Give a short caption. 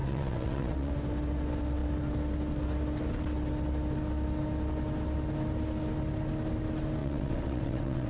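Volvo B7TL double-decker bus's engine cooling fan whining steadily, the vacuum-cleaner-like 'hoover' whine, heard inside the passenger saloon over engine and road rumble.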